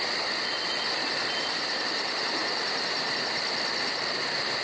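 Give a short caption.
A continuous chorus of crickets, trilling steadily in two high-pitched bands, with a fast, even, very high pulsing and a faint hiss underneath.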